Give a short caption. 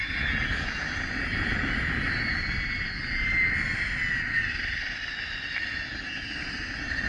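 Zip-line trolley pulleys running fast along the steel cable, a steady high whir with wind rushing over the microphone.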